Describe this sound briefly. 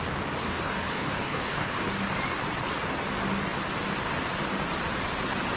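Heavy rain pouring steadily. A low buzz keeps cutting in and out over it, the camera stabilizer fault that the rain caused.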